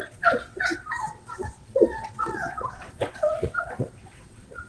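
Five-week-old German Shorthaired Pointer puppies whining and whimpering: a rapid run of short, high, squeaky whines, several a second, with a few small clicks among them.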